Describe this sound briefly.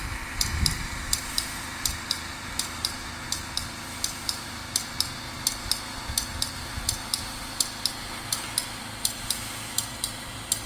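Low rumble of heavy earthmoving machinery running, with a steady engine tone, under a fast, even high-pitched ticking that runs throughout.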